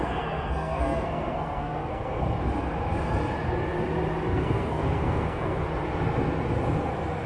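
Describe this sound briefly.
Jakarta MRT electric train pulling into an underground station behind platform screen doors.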